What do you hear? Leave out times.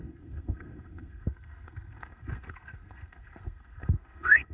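Scattered soft footfalls of calves and a dog on loose dirt, with wind on the microphone.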